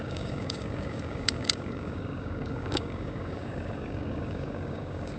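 Small riverboat engine running steadily at idle, a low even hum, with a few sharp clicks about one and a half and two and a half seconds in.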